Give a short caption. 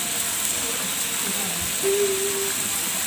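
Sauce simmering in a wok over a portable gas stove's flame, a steady low sizzle and hiss.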